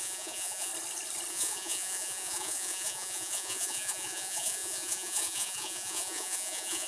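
Water running steadily from a tap, loud and unbroken.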